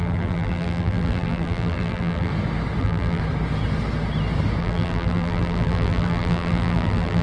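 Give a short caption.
Engines of a harbour tug and the cargo ship it is towing: a steady low drone with a deep hum, getting louder as the vessels pass close, with water wash and some wind on the microphone.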